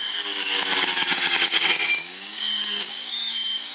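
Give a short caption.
Husqvarna 371K cut-off saw's two-stroke engine running.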